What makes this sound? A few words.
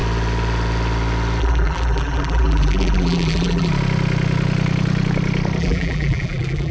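diesel engine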